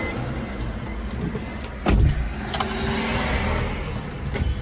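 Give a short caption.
Heard from inside a Maruti Suzuki Baleno's cabin.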